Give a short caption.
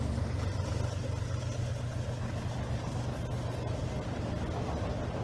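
Railroad crossing bell ringing steadily at a grade crossing as a BNSF diesel freight train approaches.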